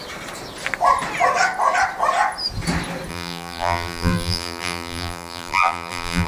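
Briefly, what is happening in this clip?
Dog whining and yipping in short pitched bursts throughout.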